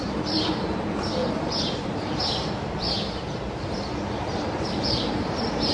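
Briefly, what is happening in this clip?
Reining horse loping on soft dirt arena footing.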